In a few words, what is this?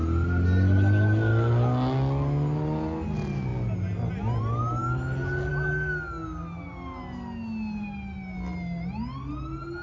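police siren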